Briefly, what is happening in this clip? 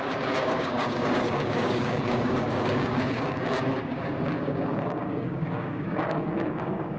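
A MiG-29 fighter's twin turbofan engines flying an aerobatic display: a loud, continuous jet noise with a sweeping, phasing quality as the aircraft moves across the sky.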